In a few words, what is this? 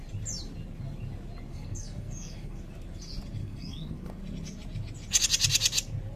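songbird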